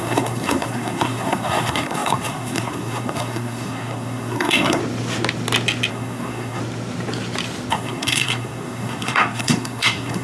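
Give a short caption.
Hands working inside a motorcycle helmet's padded liner, fitting intercom speakers in place: irregular rustling and scratching of fabric and foam with scattered sharp clicks of plastic parts.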